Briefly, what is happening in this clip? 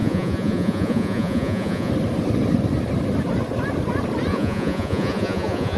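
Heavy surf breaking on a sandy beach, a steady wash and rumble of waves and foam, with wind buffeting the microphone.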